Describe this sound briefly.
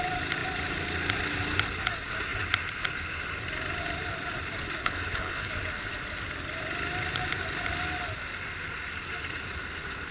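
Go-kart engine heard from the onboard camera, its pitch rising and falling with the throttle through the corners on ice, over steady wind noise.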